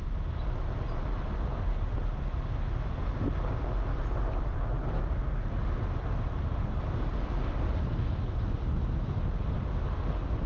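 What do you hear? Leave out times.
Steady road and engine noise of a car being driven, rumbling low.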